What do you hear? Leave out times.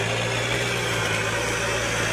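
Engine of a homemade off-road buggy held at steady revs under load as its wheels spin in loose dirt.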